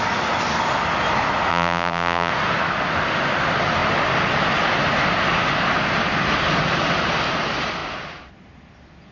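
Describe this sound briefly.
Long intermodal freight train of wagons carrying semi-trailers rolling past at speed: a loud, steady rolling and rattling of steel wheels on rail with occasional clicks.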